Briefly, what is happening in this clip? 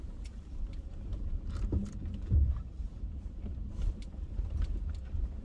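Subaru Outback being driven slowly along a rough dirt track. A steady low rumble runs under many small rattles and clicks.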